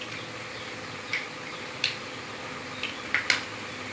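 Plastic toy building blocks clicking as they are handled: a handful of light clicks, the last few close together near the end.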